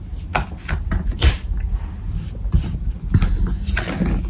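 Belline oracle cards being handled and laid down on a table: a few light taps and slaps of card, the sharpest about one and a half seconds in.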